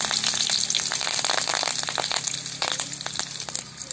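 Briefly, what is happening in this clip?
Hot oil sizzling loudly in an iron kadai as green leaves fry in it, with the clicks of a thin metal spoon stirring.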